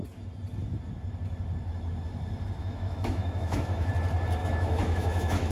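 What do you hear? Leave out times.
KORAIL diesel locomotive pulling a passenger train into the station and passing close by as it slows to a stop: a deep engine drone that grows steadily louder.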